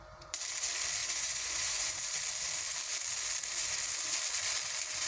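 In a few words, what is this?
welding arc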